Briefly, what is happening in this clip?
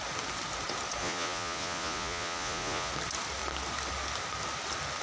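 Steady rain falling on foliage and floodwater, a continuous hiss dotted with many small drop ticks. A thin steady tone runs underneath.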